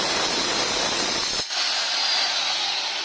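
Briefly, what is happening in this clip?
Handheld electric marble cutter cutting a black granite strip in two cuts. Each cut opens with a rising whine as the motor spins up.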